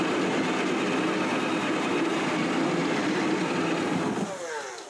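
A cordless drill boring a large hole up through a wooden cabinet bottom with a 1-1/2-inch Forstner bit, running steadily at full speed. Near the end the trigger is released and the motor winds down with falling pitch.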